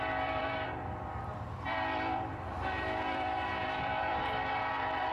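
Diesel locomotive air horn sounding a chord over a low rumble, in a long blast that dips briefly about a second in and again about a second later, then holds.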